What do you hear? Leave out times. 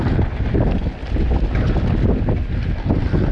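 Wind buffeting the microphone of a mountain bike at speed on a dirt trail, over tyre rumble and a run of small knocks and rattles from the bike on bumps.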